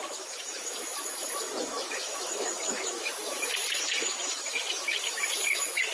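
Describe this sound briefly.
Birds singing and calling in a morning chorus, many short chirps and whistles, with a thin high buzz repeating in pulses.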